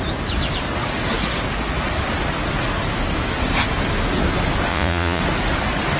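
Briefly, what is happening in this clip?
Muddy floodwater rushing steadily past, a constant dense hiss without breaks.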